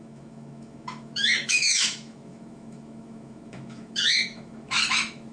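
Pet birds calling in short calls, each a second or less: the loudest about one and a half seconds in, two more near the end. A faint steady low hum runs underneath.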